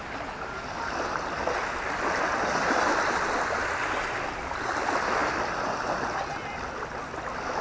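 Small waves washing onto a sandy shore, the rush of water swelling and fading every few seconds.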